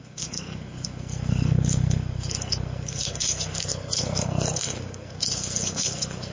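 Red fox cubs moving over dry leaf litter at their den: a string of faint, short rustles and crackles from their paws and bodies in the leaves, over a low steady hum.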